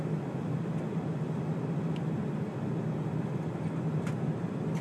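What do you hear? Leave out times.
Jet airliner cabin noise at cruising altitude: a steady, even rush of engine and airflow noise, heaviest in the low range.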